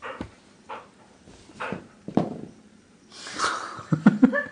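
Border collie making short sounds with a rubber tug toy: a few soft knocks and a breathy snuffle, louder knocks just after four seconds, and a short rising whimper near the end.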